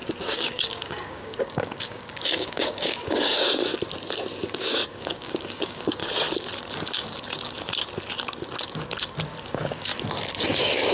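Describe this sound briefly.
Close-miked eating of braised monkfish: wet chewing, lip smacks and soft crunches as flesh is bitten and picked from the bones.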